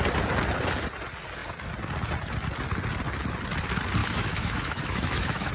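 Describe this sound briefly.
Freight train rolling past close by.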